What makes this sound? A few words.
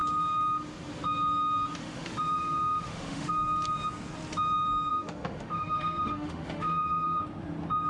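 skidder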